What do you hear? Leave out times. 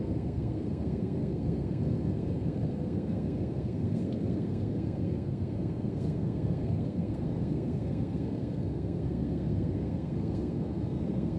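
Jet airliner cabin noise heard from a window seat over the wing: the engines and airflow make a steady, deep rush that does not change.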